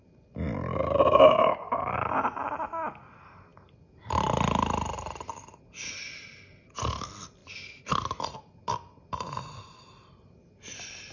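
A man imitating snoring with his voice: two long, loud snores, the first the loudest, then a run of shorter snorts and one more near the end.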